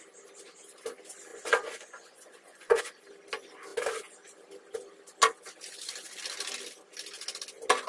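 Scattered sharp knocks and clinks, about five over several seconds, with a soft hiss lasting about a second just past the middle: tools and moulding sand being handled while a sand-casting mould is set up.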